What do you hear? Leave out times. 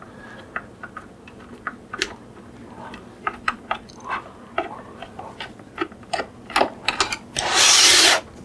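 Light scattered clicks and taps of a screwdriver and fingers on a plastic printer case.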